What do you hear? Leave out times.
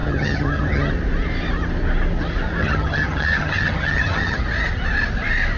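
A large flock of birds calling, with many short calls overlapping continuously over a steady low rumble.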